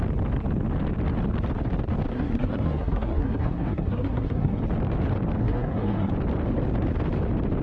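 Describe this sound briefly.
Outboard-powered speed boat under way: a steady rush of wind on the microphone over the motor and hull on the water.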